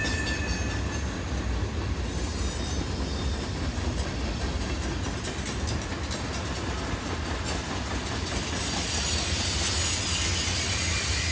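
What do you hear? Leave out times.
Loaded CSX freight cars rolling past on a curve, with a steady rumble and wheel clatter.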